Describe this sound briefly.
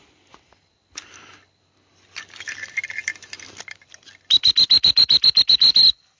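A dog-training whistle blown as a fast trill.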